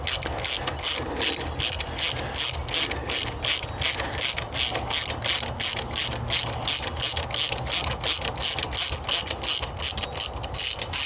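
Hand ratchet clicking rapidly and evenly, about three clicks a second, as a spark plug is unscrewed from a Generac standby generator engine.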